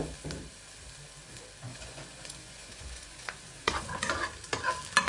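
Sliced garlic sizzling in olive oil in a frying pan, with a few light knocks at the start. About three and a half seconds in, a spatula begins stirring the garlic, a run of louder scrapes against the pan.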